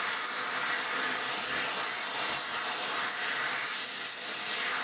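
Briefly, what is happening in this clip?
Powder spray-welding torch flame hissing steadily as weld is laid into a preheated cast iron cylinder head.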